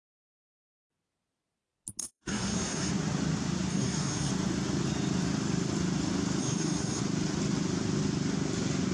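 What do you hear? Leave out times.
Silence.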